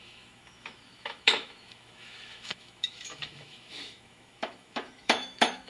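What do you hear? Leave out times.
Metal hand tools clinking and knocking, metal on metal with a short ring: a two-jaw puller and spanners handled and fitted to the crankshaft pulley.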